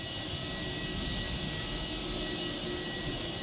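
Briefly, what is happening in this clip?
Steady rushing noise with a high, even whine from a running aircraft turbine, heard at the aircraft door and in the jet bridge.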